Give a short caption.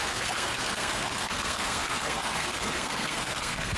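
Steady rain from a supercell thunderstorm.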